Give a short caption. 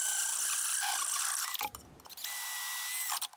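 A hand-held power drill with a hole saw cuts through a sheet-metal plate clamped in a vise.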